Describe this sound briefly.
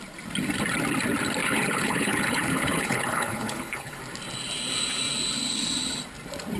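Scuba diver breathing through a regulator underwater.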